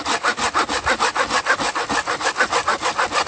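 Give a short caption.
Hand saw cutting through wood in quick, steady back-and-forth strokes.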